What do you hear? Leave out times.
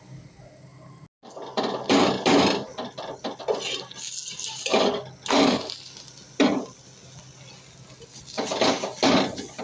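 Steel spoon scraping and clattering against a cast-iron tawa as oil is spread over a paratha and it is pressed down, in irregular strokes of varying loudness.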